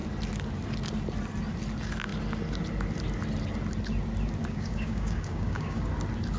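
A cat chewing raw chicken on the bone: an irregular run of small crisp crunches and clicks, over a steady low background hum.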